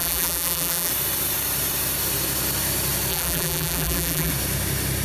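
Nissan 370Z's Air Lift Performance air-ride suspension dumping air from its bags to drop the car to its lowest height: a steady, loud hiss of escaping air. The car's V6 idles underneath.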